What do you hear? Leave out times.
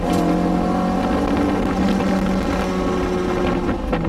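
Cabin sound of a 1986 Toyota MR2 MK1's mid-mounted 1.6-litre 20-valve 4A-GE engine with individual throttle bodies, running under way. Its note steps up and down as the revs change.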